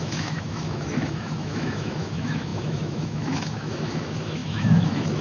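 A pony grazing, tearing and chewing grass in short irregular rips, over a steady high insect buzz.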